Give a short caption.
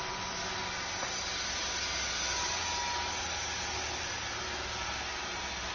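Sawmill machinery running steadily.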